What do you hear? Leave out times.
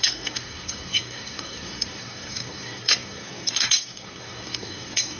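Metal cutlery clinking and scraping on a glass plate as food is scooped up: scattered short, sharp clicks.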